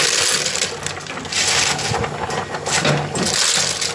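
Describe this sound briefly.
Raw cabbage leaves rustling and crunching as they are scooped by hand from a metal bowl and dropped into a glass pot, in irregular bursts with a few sharper crackles.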